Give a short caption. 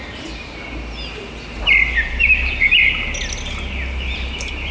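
A small bird chirps in repeated bursts of quick high notes, with a few light clicks and taps of a spoon on the tuna can and mesh strainer.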